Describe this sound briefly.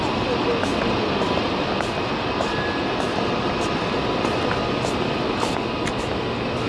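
Busy railway station hall ambience: distant crowd voices and footsteps echoing in a large hall.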